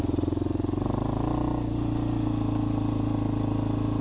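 Yamaha Warrior 350 ATV's air-cooled single-cylinder four-stroke engine running as the quad rolls along slowly; its note steps up slightly about a second in. It is running well on a freshly rebuilt carburetor.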